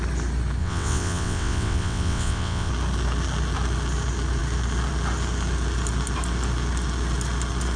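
Steady low background hum, with a few faint small clicks and crinkles as a stone cast wrapped in tinfoil and a metal framework are handled, more of them near the end.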